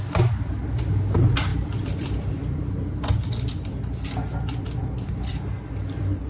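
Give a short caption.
Sharp clicks and light ticks of a plastic pry pick and tools working the glued back glass and camera glass of a Samsung Galaxy Note 8.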